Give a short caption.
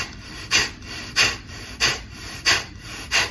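Kapalbhati breathing.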